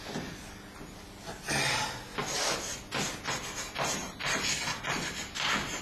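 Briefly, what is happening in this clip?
Chalk writing on a blackboard: an irregular run of short scratching strokes and taps.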